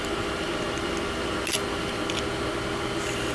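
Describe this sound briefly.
Small metal parts of a T-handle tap wrench clicking and clinking as they are handled and fitted together.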